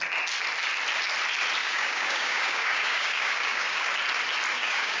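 Audience applauding, starting abruptly right at the start and holding steady.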